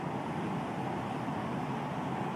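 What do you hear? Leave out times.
Gautrain Bombardier Electrostar electric train running through a tunnel, heard from inside the driver's cab: a steady, even rumble of the train in motion.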